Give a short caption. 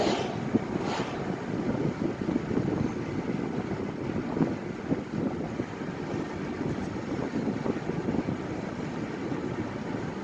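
Steady tyre and wind noise of a car driving along an open road.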